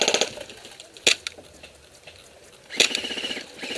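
Airsoft guns firing in rapid automatic bursts, about twenty shots a second. There is a short burst at the start, a single sharp shot about a second in, then two more bursts near the end.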